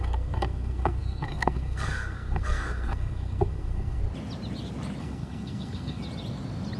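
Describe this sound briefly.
Birds feeding at a hollow-log feeder make sharp taps and clicks as their beaks strike nuts, seeds and wood.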